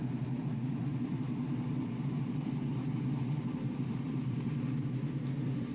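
Drums of the march's drum corps playing a continuous roll, starting suddenly and holding steady.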